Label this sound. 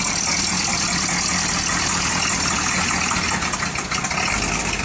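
car engine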